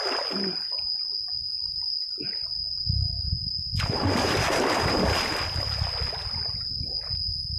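River water splashing and sloshing as a person swims through it, with one louder, longer burst of splashing in the middle.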